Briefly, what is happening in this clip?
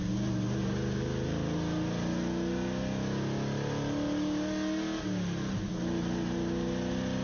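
The Dale race truck's engine, heard from inside its stripped, roll-caged cab.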